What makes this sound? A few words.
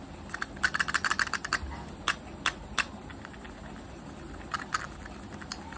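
fingernail tapping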